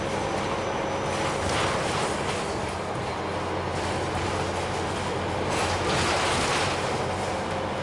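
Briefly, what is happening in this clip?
Scania OmniCity single-deck bus under way, heard from inside the saloon: steady engine and road noise with a steady whine running through it and rattling from the body and fittings.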